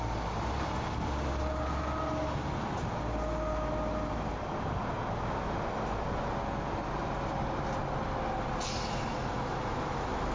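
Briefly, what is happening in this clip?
MAN TGX 18.470 truck's diesel engine and drivetrain running steadily under way, with a slowly rising and falling whine over a heavy low drone.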